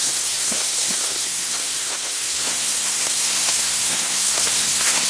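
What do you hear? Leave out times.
A bundle of cut leafy bamboo canes dragged over dry, leaf-littered ground, giving a steady scraping rustle with faint crackles of leaves and twigs.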